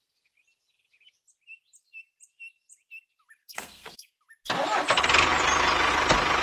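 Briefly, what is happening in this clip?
A few short rustles and faint bird chirps.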